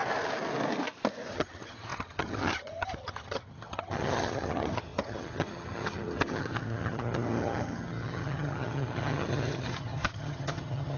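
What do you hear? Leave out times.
Skateboard wheels rolling on concrete, broken by repeated sharp clacks as boards are popped and land and grind or slide on curb edges.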